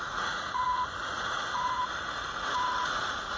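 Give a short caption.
CHU Canada time signal received on 3330 kHz shortwave through a Yewrich YR-RU8 portable radio's speaker.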